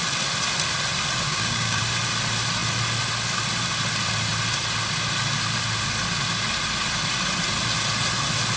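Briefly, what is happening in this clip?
Fountain jets splashing down into their basin: a steady, even hiss of falling water.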